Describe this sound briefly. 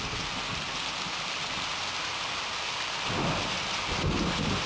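Steady heavy rain falling and splashing on surfaces.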